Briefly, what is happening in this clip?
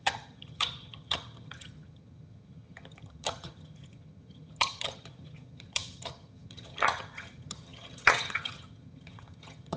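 Glossy slime squeezed and stretched by hand, giving sharp wet pops and clicks as trapped air bursts. The pops come in two clusters with a quiet stretch between, over a steady low hum.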